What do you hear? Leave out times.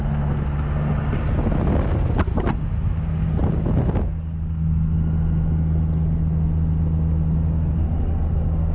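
Modified 12-valve P-pump Cummins diesel in a 1995 Ford F-350, with compound turbos and a full 5-inch exhaust, heard from inside the cab as the truck pulls away.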